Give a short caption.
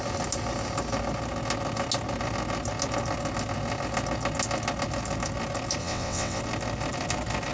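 Diesel fuel streaming out of the opened drain plug of a 2004 Ford F-250 6.0 diesel's fuel/water separator and splashing into a bucket, with scattered sharp drip ticks over a steady mechanical hum.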